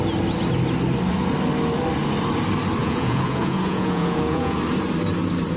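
Komatsu HD785 mining haul truck driving past on a dirt haul road: its large diesel engine running steadily under load, with heavy tyre and gravel noise, the engine note shifting in pitch partway through.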